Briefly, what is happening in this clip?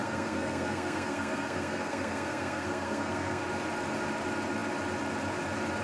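1940s Brown & Sharpe horizontal milling machine running through its gear and chain drive, turning a Wohlhaupter boring and facing head at 250 rpm through a light facing cut on a cast iron lathe chuck back plate. The sound is a steady mechanical drone carrying several steady tones.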